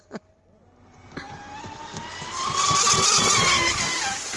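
RC speedboat's motor whining as it comes in, growing louder with the hiss of its spray as it passes close, loudest about three seconds in, then its pitch drops as it goes by.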